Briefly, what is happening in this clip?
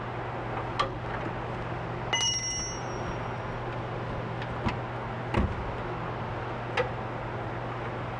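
Small metal clicks and clinks of a wrench and a brake line flare nut being loosened and unscrewed.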